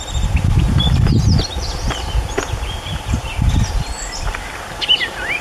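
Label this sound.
birds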